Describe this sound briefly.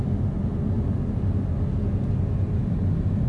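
Steady low road and engine noise of a car driving at speed, heard from inside the cabin.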